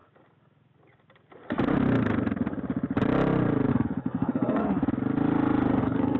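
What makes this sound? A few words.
motorcycle engine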